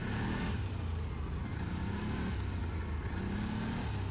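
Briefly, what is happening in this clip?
Off-road vehicle engine running continuously over a rough trail.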